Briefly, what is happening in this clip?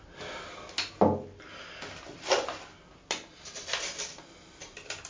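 Plastic casing and small parts of a Philips D6280 cassette recorder being scrubbed with a toothbrush in a wet basin: brushing and rubbing, with irregular knocks and clatters as the plastic pieces are handled and set down.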